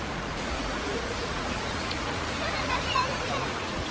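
Steady rushing of a shallow river's water flowing over rocks.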